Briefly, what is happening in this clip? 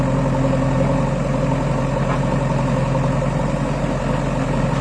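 Diesel engines of a Swaraj 744 FE three-cylinder tractor and a JCB backhoe loader running steadily side by side.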